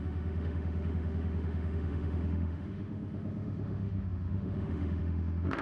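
Scion FR-S's 2.0-litre flat-four boxer engine running at low revs with a steady pulsing exhaust note as the car creeps forward, the note changing about two and a half seconds in. A brief sharp sound breaks in near the end.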